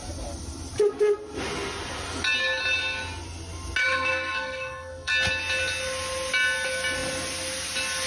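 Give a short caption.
Torch Lake, an 0-6-4T Mason Bogie steam locomotive, starts its train.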